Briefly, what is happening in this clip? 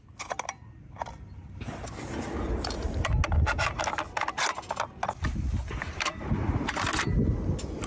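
Quick, irregular metallic clicks and clinks of .338 Lapua Magnum brass cartridges and rifle parts being handled, over a low rumble on the microphone.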